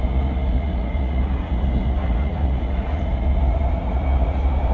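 Shanghai Metro Line 2 train running between stations, heard from inside the carriage: a steady rumble of wheels on rail with faint, constant higher tones over it.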